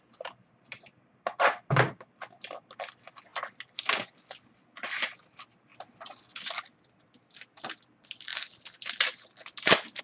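Plastic packaging and a plastic trading-card holder being handled, crinkling, crackling and clicking irregularly. A few sharper cracks stand out, the loudest about one and a half and nine and a half seconds in.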